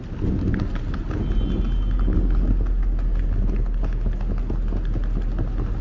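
Footsteps of someone walking, a dense run of short irregular taps, with a steady low wind rumble on the microphone.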